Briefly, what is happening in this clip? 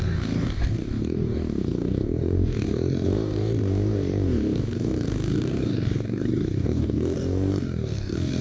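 Small pit bike engine revving up and down constantly as it is ridden over rough dirt trail, its pitch rising and falling with each throttle change. The bike's chassis clatters and rattles over the bumps and ruts.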